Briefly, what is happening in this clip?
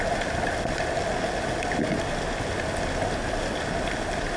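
Underwater ambient noise picked up by a camera housing on a speargun: a steady hiss, with a few sharp clicks and knocks.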